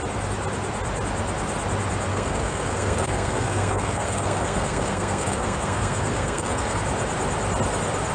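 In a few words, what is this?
cricket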